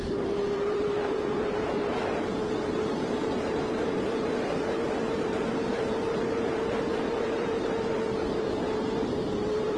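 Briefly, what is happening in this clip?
Sport motorcycle engine held at high revs near top speed, about 290 km/h, a steady high drone that barely changes pitch, under heavy wind rush on the microphone.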